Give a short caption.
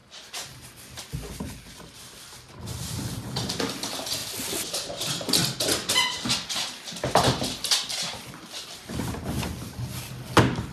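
Pembroke Welsh corgis at play on a hard floor: dog noises with scrabbling and scuffling.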